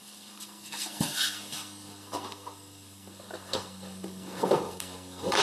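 Cloth-covered boards of a book cradle being handled and set into a cloth-covered box: several soft taps and brushing rubs, the loudest a little before the end.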